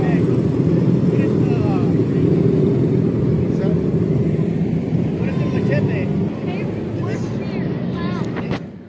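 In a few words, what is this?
motorcycle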